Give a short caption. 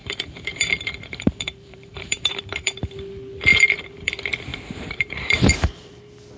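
Coloured pencils scratching on paper and being handled.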